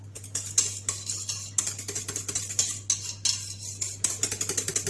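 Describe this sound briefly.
Hand whisk stirring batter in a stainless steel bowl: quick, rhythmic clicking and scraping of the wires against the metal.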